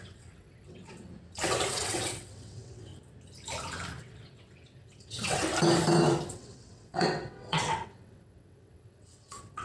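Water poured from a glass into a metal pot of washed rice in several short pours with quiet gaps between, the strongest about five and a half seconds in: the cooking water being added to the rice.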